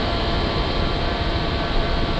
Beigan Township, Taiwan - Small reservoirs
Small reservoirs, next to the Water purification plant, Sound of the waves
馬祖列島 (Lienchiang), 福建省 (Fujian), Mainland - Taiwan Border, 13 October 2014